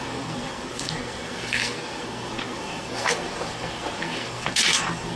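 Bath water splashing and dripping in the tub: four short, separate splashes over a quiet background, the loudest near the end.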